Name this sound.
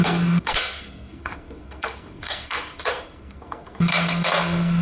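plastic lamp housing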